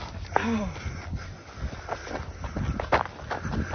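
Footsteps on dry, mowed grass and stubble: a faint, irregular patter of steps, with a brief wordless voice sound about half a second in.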